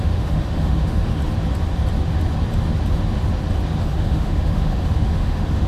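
Steady low background hum, like a room's air conditioning, with a few faint light clicks.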